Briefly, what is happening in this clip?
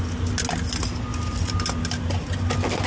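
Wires and a plastic connector being handled, with rustling and light rattles, over a steady low engine hum from a running vehicle.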